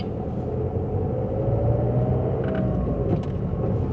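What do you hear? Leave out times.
A car driving, with a steady engine and road rumble.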